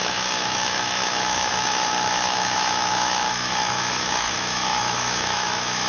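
Craftsman 20V brushless impact driver hammering steadily on speed 3, driving a 4-inch, half-inch lag screw through an impact socket into undrilled wood. It runs without a break under heavy load, a hard drive for the tool.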